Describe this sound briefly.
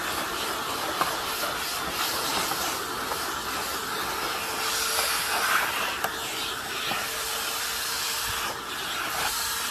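Filter Queen Majestic canister vacuum running with its dusting-brush attachment drawn over a picture frame: a steady rush of air with a whining tone, and scratchy ticks as the bristles catch on the carved frame.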